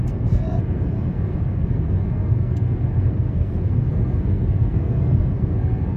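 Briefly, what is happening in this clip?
Steady road and engine noise heard from inside a car cruising at highway speed, a deep even rumble throughout.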